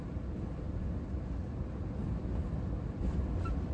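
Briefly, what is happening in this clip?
Steady low rumble of a bus running on the road.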